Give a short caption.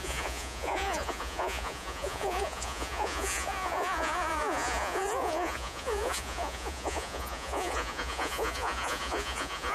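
Newborn golden retriever puppies squeaking and whimpering.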